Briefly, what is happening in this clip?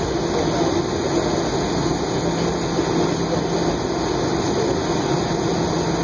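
Cabin noise of a Boeing 717 taxiing, its rear-mounted Rolls-Royce BR715 engines at low power with the cabin air conditioning: a steady hum with a low held drone.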